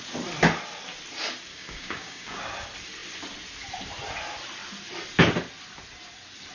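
Kitchen faucet running steadily into a sink, with a few short sharp sounds over it; the loudest comes about five and a half seconds in.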